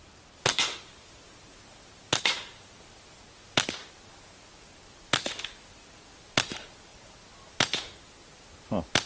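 Ruger 22/45 Lite pistol firing .22 LR through a SilencerCo Spectre II suppressor: seven shots about a second and a half apart. Each is a short sharp crack followed at once by the click of the action cycling, the shot itself about as loud as the action.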